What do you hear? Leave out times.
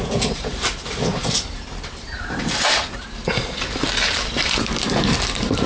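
Mostly quiet room with a few faint, scattered clicks and light taps.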